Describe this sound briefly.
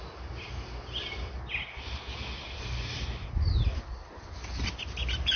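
Young chickens giving short, high chirping calls: a few scattered ones.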